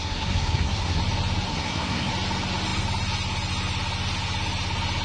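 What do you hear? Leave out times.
Large vertical log band saw running steadily as a log on the carriage is fed through the blade: a constant low machine hum with a thin whine and a hiss of sawing above it.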